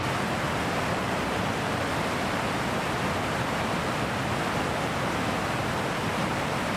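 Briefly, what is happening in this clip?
Steady rushing of a rocky mountain stream.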